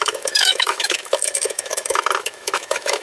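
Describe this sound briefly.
Stringing a tennis racquet on a drop-weight stringing machine: Volkl Cyclone polyester string pulled and fed through the frame in repeated rustling, scraping runs, with scattered sharp clicks and knocks from the clamps and machine.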